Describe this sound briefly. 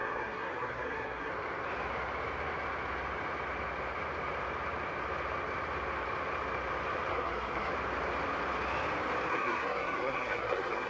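DD51 diesel-hydraulic locomotive with twin V12 diesel engines running loudly as it moves past close by, hauling a Hoki 800 ballast hopper wagon.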